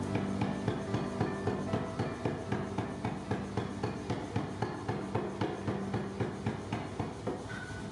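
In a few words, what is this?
power hammer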